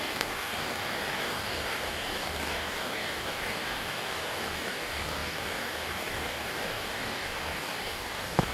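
Steady, even hiss of room noise, with a faint tick about half a second in and a sharp knock near the end.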